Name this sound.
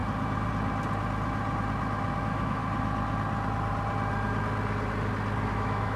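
tractor engine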